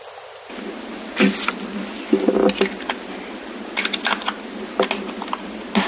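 Small plastic junction box being closed up under a cabinet: irregular light clicks and taps of plastic as the wire connections are pushed inside and the cover is pressed and snapped on.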